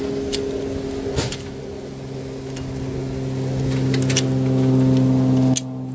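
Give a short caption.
A motor or engine running steadily with a low, even hum.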